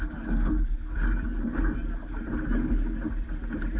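Water rushing and slapping along the hull of a Vaucluse Junior sailing dinghy under way, with a steady low rumble of wind on the microphone. The splashing grows briefly louder near the end.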